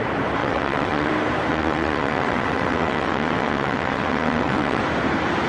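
Steady roar of freeway traffic, with a faint engine hum in the middle.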